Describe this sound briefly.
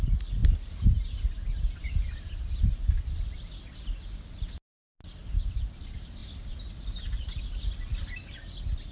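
Outdoor ambience: gusty wind rumbling on the phone's microphone, with small birds chirping faintly in the background.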